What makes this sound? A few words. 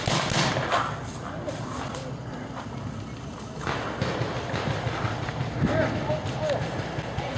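paintball gun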